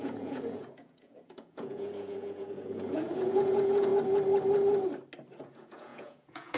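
Janome 725s sewing machine stitching a rolled hem: it runs for about a second and a half, pauses briefly, then runs again for about three seconds, getting faster and louder partway through, before stopping. A few sharp clicks come near the end.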